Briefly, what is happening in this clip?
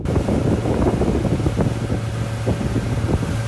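Wind buffeting the microphone and water rushing past a small anglers' ferry boat under way.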